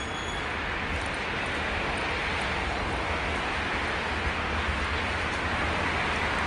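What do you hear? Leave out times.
Steady noise of road traffic from cars passing on a multi-lane city road below, with a heavy low rumble throughout.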